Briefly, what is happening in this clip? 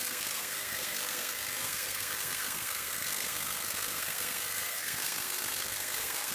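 Meat bowl cutter running: its high-speed knives and turning stainless bowl chop meat into a fine paste, making a loud, steady rushing noise over a low hum.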